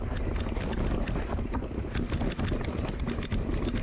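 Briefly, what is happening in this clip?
Mountain bike riding down a rocky dirt singletrack: wind buffeting the helmet camera's microphone over a dense run of rattles and clicks from the bike and its tyres on stones, with overhanging plants brushing past.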